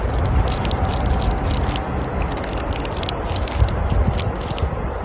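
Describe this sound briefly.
Low rumble of a train running away down the line into the distance, with scattered faint crackling clicks over it.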